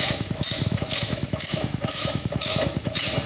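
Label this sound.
ratchet wrench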